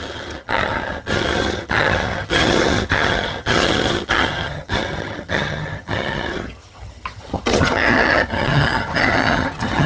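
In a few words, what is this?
breathing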